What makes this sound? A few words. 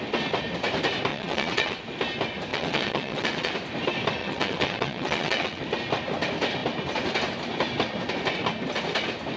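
passenger train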